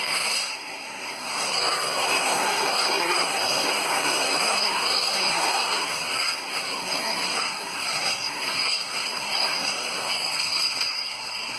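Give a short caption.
Glass bottle washing machine running: a steady mechanical rattle and wash of noise, with many small clicks and knocks through it.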